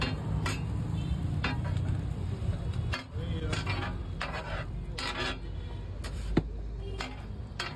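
Wide metal spatula scraping and tapping on a flat griddle in about a dozen irregular strokes as a bread omelette is lifted, stacked and pressed, with food sizzling on the hot plate beneath.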